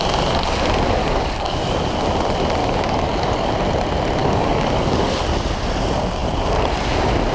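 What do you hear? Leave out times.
Loud, steady wind rushing over the microphone of a parachutist descending under an open square canopy.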